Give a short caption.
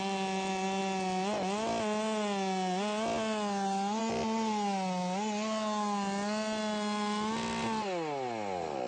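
Gas chainsaw with a long bar cutting into a felled redwood log.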